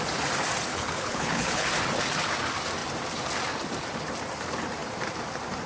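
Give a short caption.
Chevy 4x4 driving along a wet, muddy track, heard from outside the side window.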